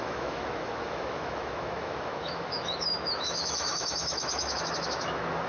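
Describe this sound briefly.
A songbird gives a few quick high chirps.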